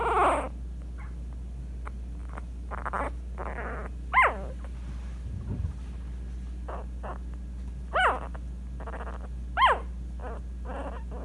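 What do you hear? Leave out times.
Eight-day-old Scottish Terrier puppy squeaking and whimpering in its sleep.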